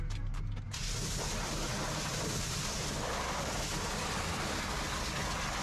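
Pressure-washer spray hitting a car's alloy wheel and tyre: a steady hiss of water that starts suddenly about half a second in, rinsing off the wheel cleaner.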